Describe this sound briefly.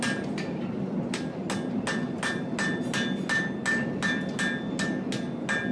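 Blacksmith's hand hammer forging hot iron on an anvil.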